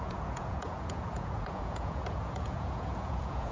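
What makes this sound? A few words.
walking stick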